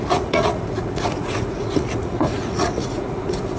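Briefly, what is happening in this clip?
Wooden spoon scraping and knocking against a stainless steel skillet while stirring minced garlic in oil. The knocks come irregularly, a handful over the stretch, over a faint steady hum.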